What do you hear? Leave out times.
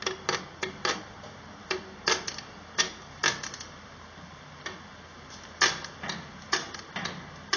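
Suspension of a BOB Ibex bicycle trailer screeching each time it is worked up and down by hand.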